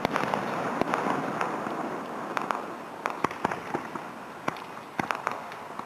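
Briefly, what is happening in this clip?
Aerial fireworks display heard from about a quarter mile away.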